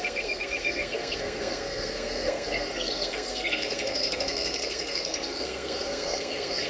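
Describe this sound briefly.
Crickets chirping in a steady, pulsing chorus with scattered bird chirps. Under them is a low, steady rumble from a distant approaching LDE2100 (060-DA) diesel-electric locomotive.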